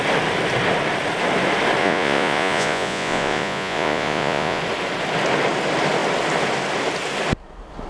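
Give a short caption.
Heavy thunderstorm rain and strong wind gusts making a loud, steady rushing hiss.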